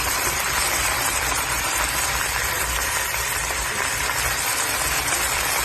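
Coconut-milk egg korma gravy simmering in a pan: a steady bubbling sizzle.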